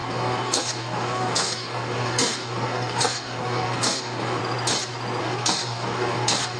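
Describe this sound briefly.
A lathe facing a cast iron bracket in an interrupted cut.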